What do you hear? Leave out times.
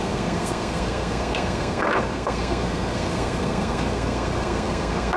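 Steady low hum and hiss of room noise, broken by a few brief handling noises as raw chicken breasts are moved about on a plate by hand.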